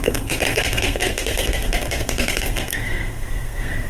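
A deck of tarot cards being handled and flicked through: a quick, dense run of light card clicks for about three seconds, then it stops.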